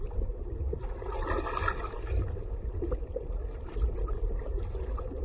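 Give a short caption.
Underwater water ambience.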